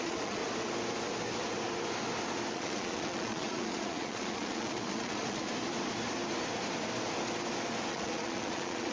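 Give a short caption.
Steady air-conditioning and ventilation hum with a hiss, on an underground metro platform where a train stands with its doors open. A few low steady tones sit beneath the hiss.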